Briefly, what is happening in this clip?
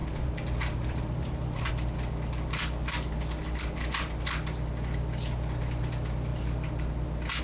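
Rubik's cube being turned fast by hand.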